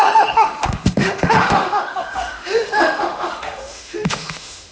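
A person laughing in short repeated bursts, with several sharp knocks and thumps in among the laughter and one more knock near the end.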